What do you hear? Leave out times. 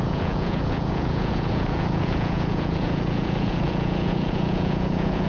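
Motorcycle engine accelerating.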